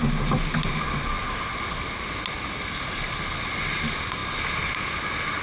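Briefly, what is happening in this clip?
House sparrow feeding inside a wooden bird feeder: sharp taps and clicks of its beak pecking at a seed-fat ball in a net and at seeds.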